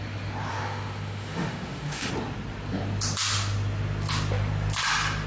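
Coloured pencil drawing on a workbook page: four short scratchy strokes on paper in the second half, over a steady low hum.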